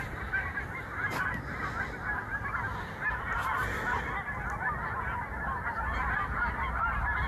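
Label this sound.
geese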